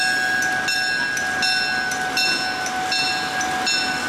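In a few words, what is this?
train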